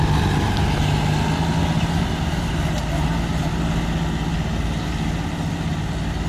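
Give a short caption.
Diesel tractor engines, a John Deere and a Mahindra 475 DI, running hard under load while pulling a stuck, sand-laden trolley free.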